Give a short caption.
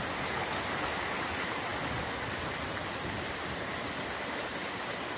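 Steady rush of a rocky mountain stream cascading over boulders below a waterfall, an even hiss of running water.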